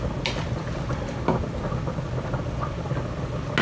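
A cooking utensil knocks against a pan a few times, with the loudest knock near the end, over a low steady hum.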